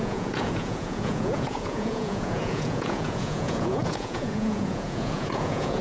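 Tennis rally: racquets striking the ball back and forth, five sharp hits a little over a second apart.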